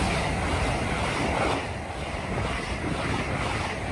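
LNER Azuma intercity train passing on the main line: a steady rush of wheels on rail and air with a low rumble. It eases slightly about two seconds in as the last coaches go by.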